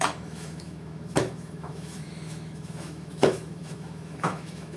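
Kitchen knife cutting a log of dough into pieces, the blade knocking on the wooden board four times, a second or two apart, over a faint steady hum.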